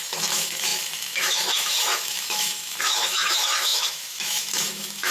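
Metal spatula stirring and scraping greens and boiled potatoes frying in a black kadai. The frying sizzle swells with each stroke, in surges every second or two.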